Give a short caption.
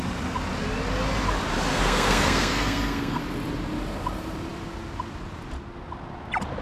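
Road traffic heard while cycling beside a road.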